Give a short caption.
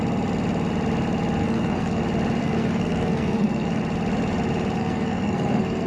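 Electric traction motor of a Ganz MXA HÉV electric train running, heard through an open floor hatch.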